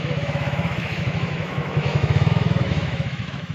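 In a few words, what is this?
engine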